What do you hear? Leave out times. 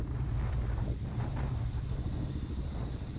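Motorcycle engine rumbling low and steady.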